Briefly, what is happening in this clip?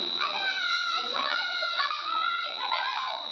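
Background murmur of several overlapping voices, children's among them, with no single speaker in front. A thin, steady high-pitched whine runs under it the whole time.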